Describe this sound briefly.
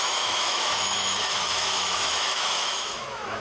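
Handheld electric power tool running steadily as it is worked along a wooden board.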